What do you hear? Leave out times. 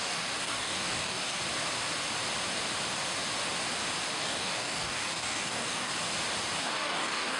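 Waterfall pouring over a rock ledge into its pool.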